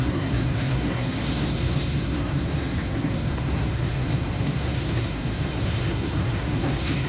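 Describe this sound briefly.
Filet mignon steaks sizzling steadily as they sear in hot butter and oil in a stainless steel skillet.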